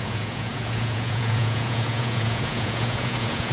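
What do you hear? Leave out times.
A tour boat's motor running steadily under way, a low even hum.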